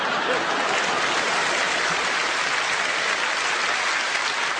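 Stand-up comedy audience applauding steadily after a punchline.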